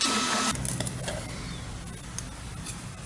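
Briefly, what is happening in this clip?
Prusa Mini 3D printer running a print.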